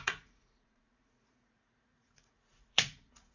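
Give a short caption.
Topps Chrome Formula 1 hobby pack being torn open by hand, its foil wrapper crinkling and tearing.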